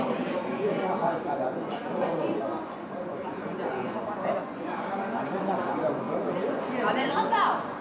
Puig de Sant Pere, Palma, Illes Balears, Spain - Cafe Arenas, Placa de La Drassana, Palma Mallorca.
Cafe Arenas, Placa de La Drassana, Palma Mallorca. Sont M10, built in mics.